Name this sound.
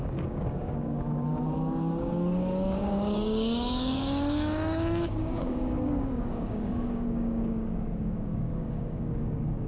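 car engine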